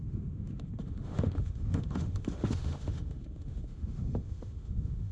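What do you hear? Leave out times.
Wind buffeting the microphone on a kayak at sea, a steady low rumble.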